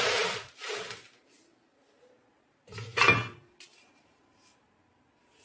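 Loose cast-metal bench grinder parts knocking and clattering against each other and against an aluminium tray as they are handled, the loudest a ringing clank about three seconds in. It opens with a loud rushing noise that cuts off in the first second.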